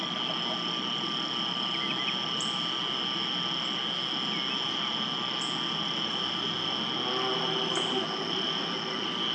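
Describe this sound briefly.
Steady high-pitched chorus of calling insects or frogs, holding two unbroken tones.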